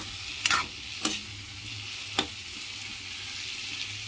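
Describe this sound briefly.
Chicken pieces in spiced masala sizzling in a metal wok with a steady frying hiss, while a metal spatula scrapes and clacks against the pan at irregular intervals as the meat is stirred and turned.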